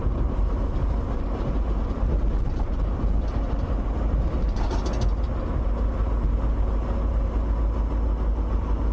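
Steady engine and road noise inside a Volvo semi-truck's cab cruising at highway speed: a deep, continuous rumble.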